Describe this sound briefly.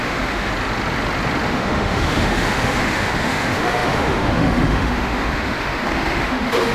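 Truck engine running steadily to power a truck-mounted loader crane as it lifts a load, over street traffic noise.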